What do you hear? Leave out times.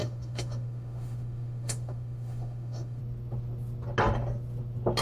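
Irregular metallic clinks and knocks of hand tools working on an aluminum cylinder head on a steel table, with a couple of louder clanks, over a steady low hum.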